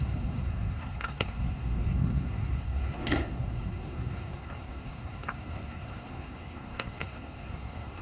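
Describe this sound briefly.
A pot of chicken soup boiling over a wood fire.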